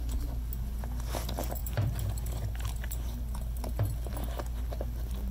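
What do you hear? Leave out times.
A dog rooting through a fleece snuffle mat in a wire basket for hidden dry dog food.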